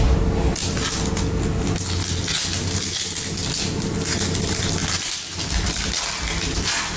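Foil wrapper of a Donruss Optic baseball card pack crinkling and tearing as it is ripped open by hand: a rapid, dense crackle of sharp crinkles with a brief pause just past halfway.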